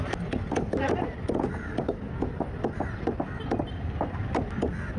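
Heavy fish knife chopping a barracuda into steaks on a wooden block: a fast run of sharp knocks, about five a second.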